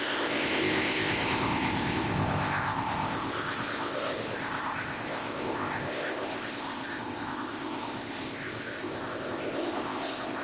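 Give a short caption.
Diesel freight locomotives working past with a steady low engine drone.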